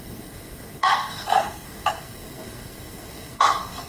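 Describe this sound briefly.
Small kitchen knife tapping down on a cutting board while halving grape tomatoes: about eight sharp knocks in quick groups of two or three.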